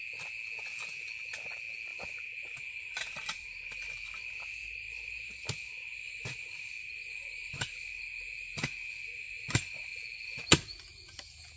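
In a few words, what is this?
hoe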